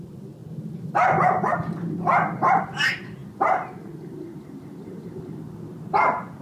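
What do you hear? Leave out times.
A dog barking over and over in short runs of one to three barks.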